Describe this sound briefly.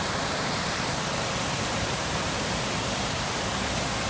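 Water pouring over a low river weir: a steady, even rush of white water.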